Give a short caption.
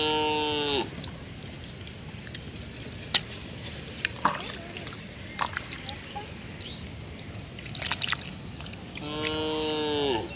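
Two calls from a farm animal, a cow-like moo.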